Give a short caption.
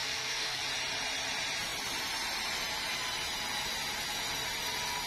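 Large sawmill band saw running, its blade cutting through a big red meranti log. A steady machine sound.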